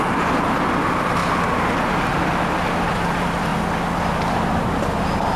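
Steady outdoor background noise of distant road traffic, with a faint steady low hum underneath.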